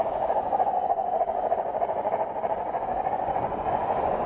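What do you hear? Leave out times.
Model freight train rolling along its track on a model railway layout, a steady running rattle and hum.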